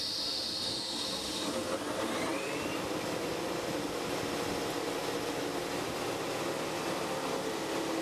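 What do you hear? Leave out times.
Electric drive motor and driveshaft of a van converted to electric, spinning up in torque mode.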